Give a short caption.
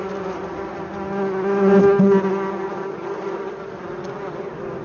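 Bee buzzing.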